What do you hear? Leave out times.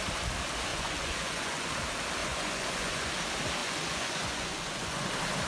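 Small brook waterfall cascading over rocks: a steady rushing of water.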